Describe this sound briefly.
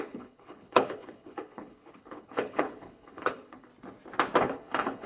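The plastic pipe bend on a HygroMatik FlexLine electrode steam humidifier being unscrewed by hand: a series of irregular clicks, knocks and rubbing of plastic fittings.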